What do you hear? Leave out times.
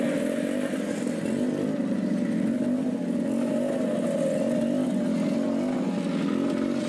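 Vintage two-stroke snowmobile engines running steadily, their overlapping engine notes wavering slightly.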